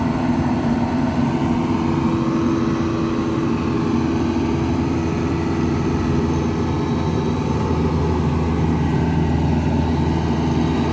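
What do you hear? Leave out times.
Diesel engine of a Bimo tracked corn combine harvester running steadily as the machine crawls over a ditch on steel ramps, with a constant low hum.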